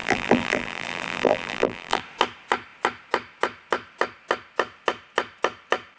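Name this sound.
axe hammering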